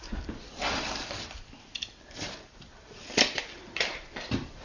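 Footsteps and shoe scuffs as a man steps out of a newly set bathtub and walks off. There is a scraping rustle about a second in, then a few sharp knocks and taps, the loudest just past the middle.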